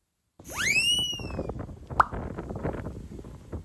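Wind buffeting the microphone, a dense low rumble that starts about half a second in. It opens with a rising whistle-like tone that levels off and slides slightly down, and there is one sharp click about two seconds in.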